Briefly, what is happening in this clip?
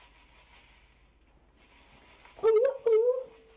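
Fine sugar poured from a paper bag into a bowl on a kitchen scale: a soft, steady granular hiss in two long pours with a short break between.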